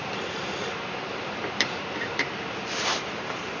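Steady low shop room hiss with two faint, light clicks about two seconds in: small steel blocks being handled over a granite surface plate.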